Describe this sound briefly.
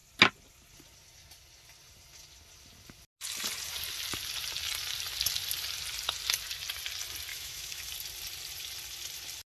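A knife chops onion on a wooden cutting board in a quick run of sharp strokes.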